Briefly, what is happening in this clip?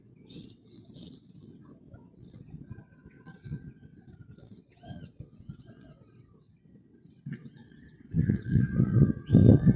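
Birds chirping and calling: many short high chirps, some repeated in quick runs, and a few thin whistled notes, over a low rumble.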